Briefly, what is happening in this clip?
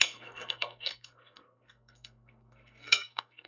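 Knife and fork scraping and clinking against a china plate while cutting up a fried breakfast, in irregular bursts of sharp clicks and scrapes.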